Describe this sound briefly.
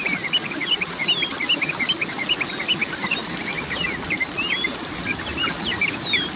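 Steady rush of a waterfall, with birds chirping over it in bouts of quick, short, downward-slurred chirps.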